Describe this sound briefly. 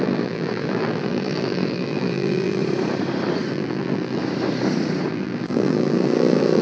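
Honda RS150's single-cylinder engine under way on the road, its revs rising and falling with the throttle, with wind noise on the microphone.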